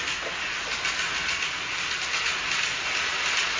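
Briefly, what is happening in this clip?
KATO N-scale model of a JR 115 series 300 electric train running on layout track: a steady rolling hiss from the wheels with light clicking over the rail joints.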